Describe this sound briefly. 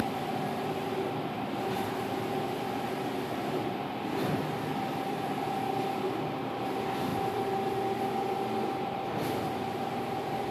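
Rodin 512i wide-format banner printer running a print: a steady machine whir with a constant mid-pitched tone.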